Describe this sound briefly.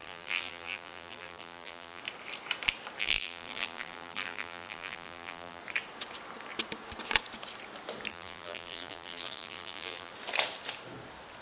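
Cats chewing and crunching dried sardine treats.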